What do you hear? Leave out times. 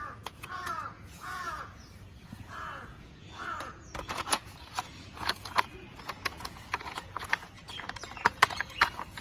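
Hard plastic toy car body and chassis being handled and pressed together: a string of irregular sharp plastic clicks and snaps with light rubbing.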